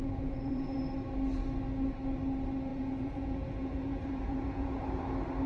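HF 11 AC tram heard from inside: a steady electric hum with a low rumble of the running gear beneath it.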